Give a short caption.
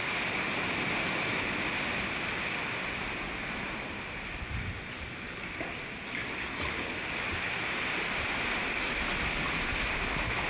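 Seawater washing and sloshing in a sea cave around a kayak, a steady hiss that swells and eases in slow surges.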